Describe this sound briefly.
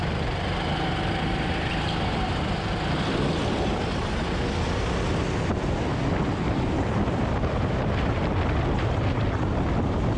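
Rental go-kart engine running hard on the move.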